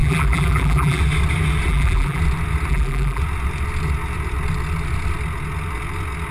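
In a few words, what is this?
diesel truck engine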